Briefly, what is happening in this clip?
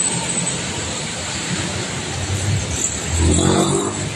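Busy city street traffic: cars and motorcycles running past.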